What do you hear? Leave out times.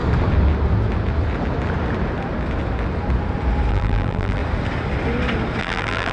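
Ambient noise of a large railway station concourse: a steady, echoing hiss of background activity over a low rumble.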